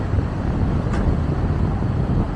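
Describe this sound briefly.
Road noise of a car being driven: a steady low rumble of tyres and engine that swells and eases a little.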